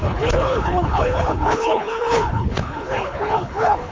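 Several people shouting and calling over one another during open rugby play, with a few sharp knocks and a low rumble underneath.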